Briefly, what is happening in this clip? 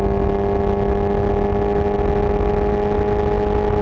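Kawasaki Ninja 1000SX's inline-four engine running at steady highway speed, with wind rumbling on the microphone.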